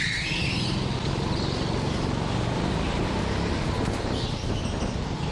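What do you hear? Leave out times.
Indoor go-kart engine running steadily at racing speed, heard from on board.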